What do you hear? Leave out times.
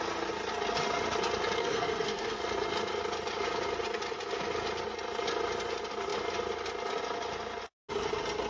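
A 15 hp multi-material grinder running steadily while grinding cow horns through a 6 mm screen into a fine meal.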